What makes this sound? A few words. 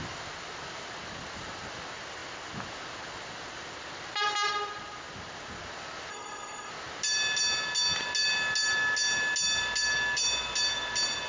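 train horn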